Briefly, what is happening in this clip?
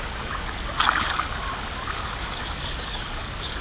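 River water moving along the rocks with a steady low rumble, broken by several short splashes from a hooked fish thrashing at the surface as it is played on a bent spinning rod.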